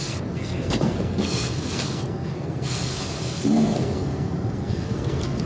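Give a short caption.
Metal pipe being drawn along wet sand-and-cement render to form a moulding.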